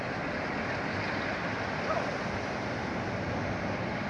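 Class 47 diesel locomotive hauling a ballast train past at close range: a steady rushing noise of the locomotive and its wheels on the rails.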